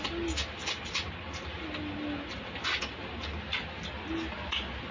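Wet mouth clicks and lip smacks from eating with the fingers, the sharpest one a little before the end, over a low steady hum. A dove coos softly in the background, a few short low coos.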